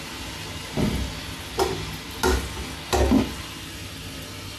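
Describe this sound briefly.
Yam croquettes deep-frying in a small saucepan of hot oil: a steady sizzle that slowly dies down. Over it come about a dozen sharp clicks of metal tongs against the pan and plate as the croquettes are lifted out.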